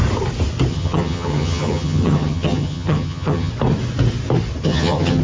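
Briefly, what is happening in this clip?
Ground pork frying in a wok, sizzling, while a metal ladle scrapes and clanks against the wok again and again as the meat is broken up and stirred. A steady low hum runs underneath.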